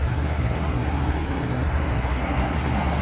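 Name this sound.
construction machinery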